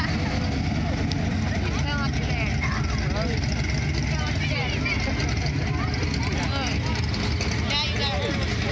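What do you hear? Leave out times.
Low, steady engine rumble from parade vehicles rolling slowly past, under continuous crowd chatter and children's voices.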